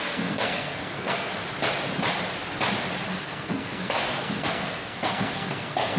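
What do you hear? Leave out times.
Packing-line conveyor machinery running with a steady mechanical noise.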